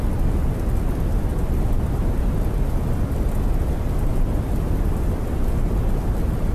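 Continuous rain-and-thunder storm ambience: a steady, dense rush of rain with a deep rumble underneath and no distinct strikes or claps.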